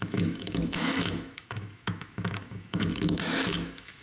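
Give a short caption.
Spring-loaded impact punch-down tool snapping as it seats the Cat5e wires into the slots of an RJ-45 keystone jack: a series of sharp clicks, with rustling of the wires and jack being handled between them.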